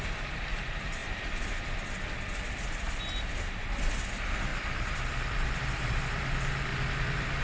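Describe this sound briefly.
Diesel engine of a KSRTC bus running as the bus drives along, heard from inside the driver's cab beside the engine cover.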